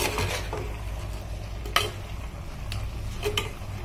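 A metal spoon stirs chunky chicken pieces in a clay pot, scraping through the thick mixture and knocking against the pot's sides in a few sharp clicks, the loudest about two seconds in.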